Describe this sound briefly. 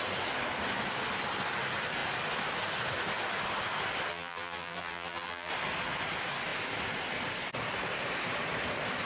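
HO-scale model train, a C57 steam locomotive hauling passenger coaches, rolling over the track.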